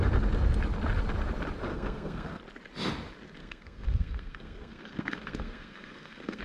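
Wind rush and tyre noise from a mountain bike rolling over a dirt trail, with a low rumble; it drops off about two and a half seconds in, leaving a short whoosh and then scattered crackles and ticks.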